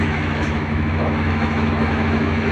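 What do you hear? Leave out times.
Steady low machine hum with a haze of noise above it.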